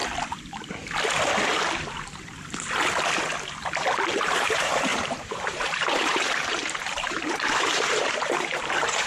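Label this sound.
wading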